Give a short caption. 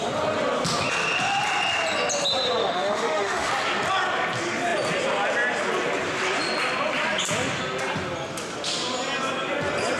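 Volleyball rally in a reverberant gym: players' voices calling and chattering, the ball being struck with sharp knocks, and several short high-pitched squeaks from sneakers on the hardwood floor.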